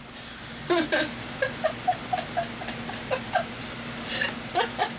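A run of short, high-pitched voice sounds, loudest about a second in, then coming two or three a second over a steady low hum.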